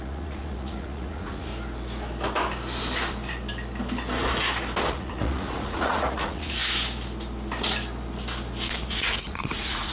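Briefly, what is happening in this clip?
An eclectus parrot clinking and tapping on an open glass clip-top jar as it works sunflower seeds out, in irregular clicks and knocks.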